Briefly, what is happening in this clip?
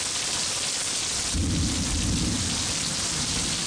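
Heavy rain pouring steadily in a thunderstorm.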